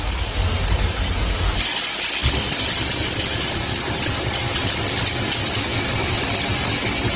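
Coin-mint production machinery running steadily: a constant mechanical hum and hiss. About two seconds in the deep hum drops away and a brighter hiss takes over.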